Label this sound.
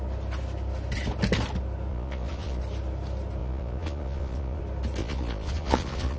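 plastic bag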